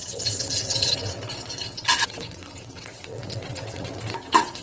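Melted ghee pouring into an empty aluminium pressure cooker with a soft liquid hiss. Then come short sharp knocks, about two seconds in and again near the end, as sliced cashews and almonds are tipped into the pot.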